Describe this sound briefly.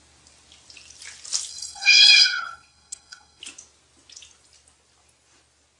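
Cat sitting in a basin of water lets out one loud, drawn-out meow that rises and falls, right after a brief splash of water. A few small drips and splashes follow.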